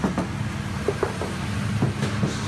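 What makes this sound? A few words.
traffic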